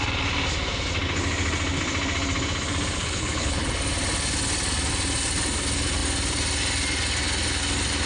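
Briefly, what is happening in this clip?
Auto-rickshaw engine running as the rickshaw drives along the road, heard from inside with road and wind noise.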